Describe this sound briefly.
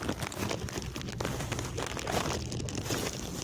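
Close crinkling and rustling noise, a dense irregular run of small crackles throughout.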